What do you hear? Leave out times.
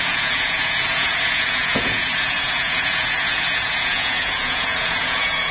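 Vertical band sawmill running steadily, a continuous hissing whir of the motor and band blade.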